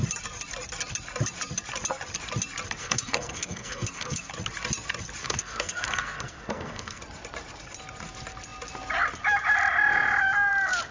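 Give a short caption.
A wire whisk beats eggs in an enamel bowl with a fast, continuous clatter of metal on enamel, after a few clinks as eggs are cracked on the rim.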